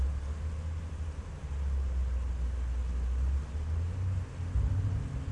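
A loud low rumble sets in suddenly at the start and keeps going unevenly.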